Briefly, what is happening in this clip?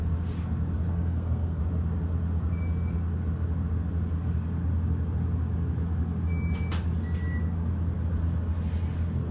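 Elevator car travelling upward: a steady low hum from the lift machinery.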